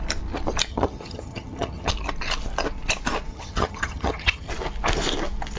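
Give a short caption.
Close-miked biting and chewing of red-braised pork large intestine, a steady, irregular run of quick clicks from the mouth and the food.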